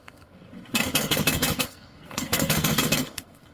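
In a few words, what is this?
sewing machine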